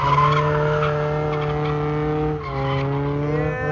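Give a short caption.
Drift car engine held at high revs, its pitch rising, dipping and stepping with the throttle, with tyres squealing as the car slides sideways.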